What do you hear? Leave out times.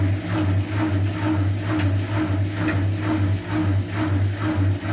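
Washing machine starting: a sharp click and two faint ones.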